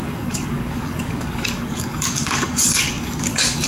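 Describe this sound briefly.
Close-up eating of boiled crawfish.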